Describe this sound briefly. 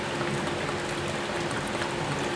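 354-plate HHO (oxyhydrogen) electrolysis generator running under load, its cells fizzing and bubbling steadily as gas rushes out, with a steady hum underneath.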